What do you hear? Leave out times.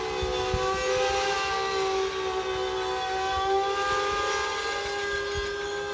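Loaded freight wagons rolling past with wheels clicking over the rail joints, under a sustained, steady wheel squeal with several tones held together.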